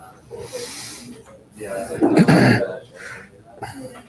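Indistinct voices talking in a lecture hall, with one loud, brief burst of noise about two and a half seconds in.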